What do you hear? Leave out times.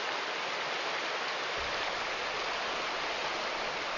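Steady rush of a fast, shallow river running over stones and riffles.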